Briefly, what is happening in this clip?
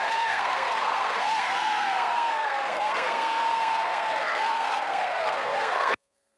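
Ballgame crowd noise: many voices chattering and calling out at once, with no clear words.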